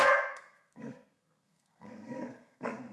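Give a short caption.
English springer spaniel barking in single loud barks.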